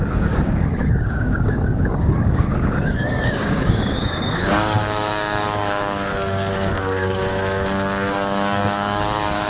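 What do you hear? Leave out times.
Electric brushless outrunner motor and propeller of an FPV flying wing in flight, heard from the onboard camera.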